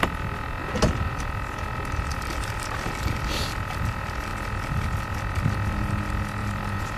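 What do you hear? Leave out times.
Steady hum of a small electric motor with several high steady tones, under scattered sharp clicks and knocks as a bass is worked off a lure's treble hooks.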